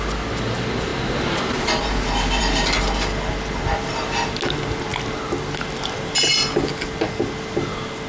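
Wooden spatula stirring sambar in a metal pressure cooker pot, knocking and scraping against the pot's sides in a string of short clicks and clinks. The loudest is a ringing clink about six and a half seconds in.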